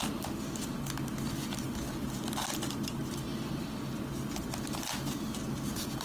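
A few sparse plastic clicks as the layers of a Fisher cube, a shape-modded 3x3 puzzle cube, are turned by hand, over a faint low hum.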